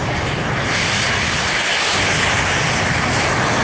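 Loud engine roar, without a clear pitch, from a machine trailing a long flame along the runway; it swells about a second in and stays strong.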